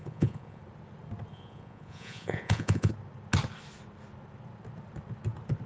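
Computer keyboard keys clicking as a phone number is typed in irregular keystrokes. There is a quick run of presses around the middle, one louder key click just after it, and another run near the end.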